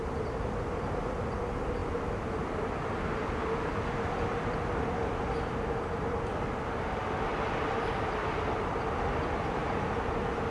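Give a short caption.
Storm wind blowing hard and steadily.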